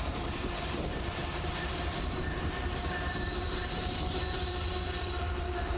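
A CN freight train led by two diesel locomotives approaching and passing at close range: the locomotive engines run and the steel wheels rumble on the rails. Steady ringing tones sit over the noise.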